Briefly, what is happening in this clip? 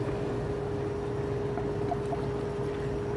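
Steady mechanical hum with one constant mid-pitched tone over a pot of stew simmering on the stove.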